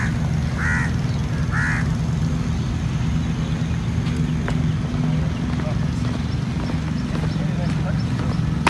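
A bird calling three times in quick succession, short calls about a second apart, over a steady low hum. A single sharp click near the end.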